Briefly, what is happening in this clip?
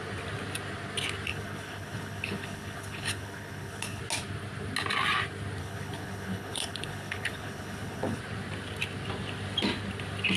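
Eggs being cracked into a ceramic bowl: scattered light taps and clicks of eggshell against the bowl.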